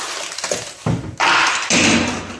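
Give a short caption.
A hammering power tool chiselling old ceramic wall tiles off a kitchen backsplash, in bursts.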